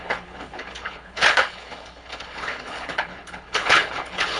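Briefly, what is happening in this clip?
Hockey play.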